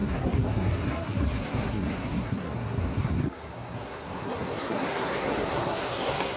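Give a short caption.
Wind buffeting the phone's microphone over sea water lapping and washing.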